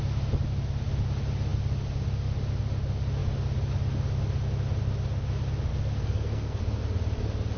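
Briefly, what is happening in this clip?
Motorboat running at towing speed: a steady engine drone under heavy wind rumble on the microphone, with the rush of the churned wake.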